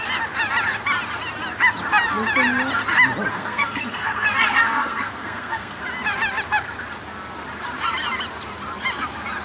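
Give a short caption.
A large flock of snow geese calling.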